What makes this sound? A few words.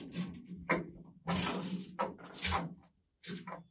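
tape measure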